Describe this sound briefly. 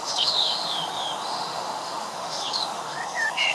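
Several birds chirping and calling.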